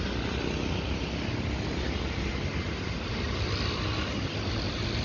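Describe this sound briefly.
Airbus A330 airliner's jet engines running at takeoff thrust, a loud steady noise as it rolls and climbs away.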